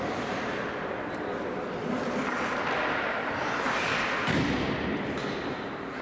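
Ice hockey rink noise during play: a steady rush of sound from the ice, with a sharp knock at the very start and a heavier thud about four seconds in.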